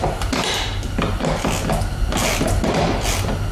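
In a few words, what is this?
power tool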